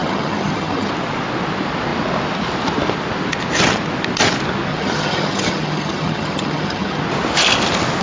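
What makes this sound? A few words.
twigs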